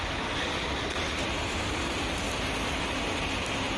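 Steady low rumble of background noise in a concrete parking garage, with a few faint ticks.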